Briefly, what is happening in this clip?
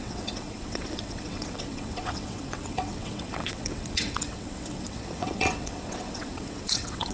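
A person chewing chicken nuggets.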